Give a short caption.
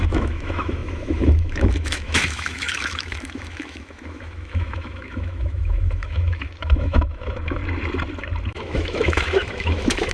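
Whitewater rushing and splashing over a surfboard-mounted camera as the board rides and is paddled through the surf, with a heavy low rumble of water and wind buffeting the microphone. Sharp, irregular splashes break through the steady wash.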